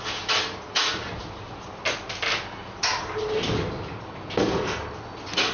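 Iron tattoo-trolley shelves and frame clanking and knocking as they are handled and set down during assembly: a scatter of separate metal knocks, the loudest about two-thirds of the way through.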